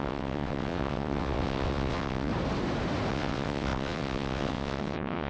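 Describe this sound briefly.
Steady rush of whitewater in a shallow, rocky river rapid, heard from a kayak running it.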